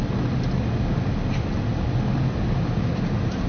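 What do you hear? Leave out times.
Steady, low cabin drone of an Airbus A350-900 in flight: its Rolls-Royce Trent XWB engines and the airflow, heard from a window seat behind the wing.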